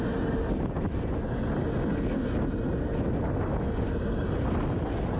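Freight train's empty bulkhead flatcars rolling past at close range: a steady, loud rumble of steel wheels on rail, mixed with a rush of wind.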